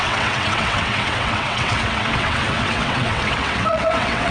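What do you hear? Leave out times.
Model railway trains running on track, a steady rattling hiss of wheels over rail joints.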